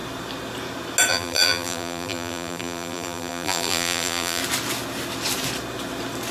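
Two quick clinks of a metal fork against a glass bowl about half a second in, the second ringing briefly, followed by soft chewing sounds.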